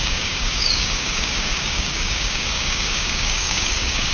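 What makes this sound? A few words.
forest ambience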